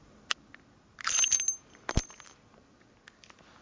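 Spent brass cases pushed out of the swung-out cylinder of a Dan Wesson 715 .357 Magnum revolver, clattering and ringing as they fall. A sharp click comes about half a second in, the clatter of the cases runs from just after one second to about two and a half seconds with a sharp knock in the middle, and a few light clicks follow.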